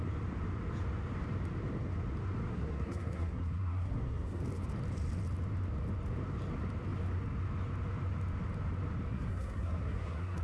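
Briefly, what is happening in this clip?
Steady wind rush on the microphone with tyre noise from a bicycle riding along a paved path, an even, continuous noise with a strong low rumble.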